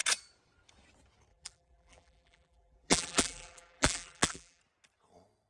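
Suppressed CMMG Dissent rifle in .300 Blackout firing. There are three pairs of sharp reports, each pair a fraction of a second apart. The first pair comes at the start, and the two heaviest pairs come about three seconds in and a second later.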